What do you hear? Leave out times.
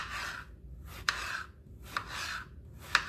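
Kitchen knife chopping peeled bottle gourd on a wooden chopping board.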